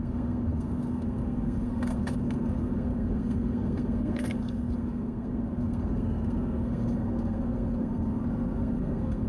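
Inside a moving car's cabin: steady engine and road rumble with a constant low hum, and a few brief clicks.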